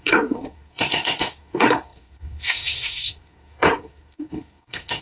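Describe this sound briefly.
Hand tools clicking and scraping on the rusted steel of a PTRD anti-tank rifle part.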